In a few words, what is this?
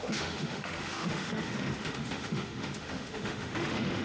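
whistle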